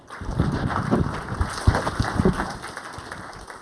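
Handling noise from a clip-on lavalier microphone being fiddled with and unclipped from a shirt: an irregular run of low knocks and rubbing.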